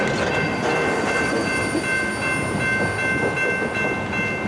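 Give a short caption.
A freight train of loaded flatcars rolling past close by, its wheels running steadily on the rails.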